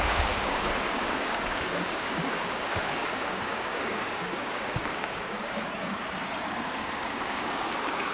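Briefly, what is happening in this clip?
Melendiz river rushing steadily beside the path, an even hiss of flowing water.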